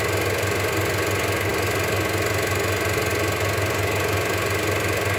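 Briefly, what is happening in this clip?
Cine film projector running steadily: a constant motor hum with the fast, even clatter of the film mechanism.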